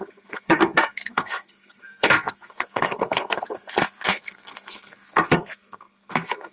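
A Prime Signatures trading-card box being torn open by hand: a quick, irregular run of crackles and snaps of wrapping and cardboard as the box is opened.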